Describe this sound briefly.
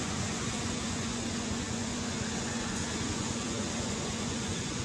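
Steady, even background noise with a low hum underneath, unchanging throughout; no distinct animal calls or knocks stand out.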